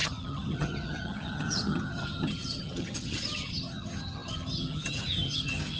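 Small wild birds chirping, with short whistled calls and a wavering phrase near the end. A brief splash of water poured from a ladle at the start, and a few soft hoe strikes in the soil.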